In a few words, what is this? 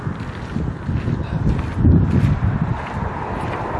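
wind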